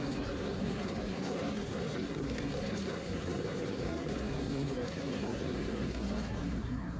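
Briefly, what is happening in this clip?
Steady rush of running, splashing water.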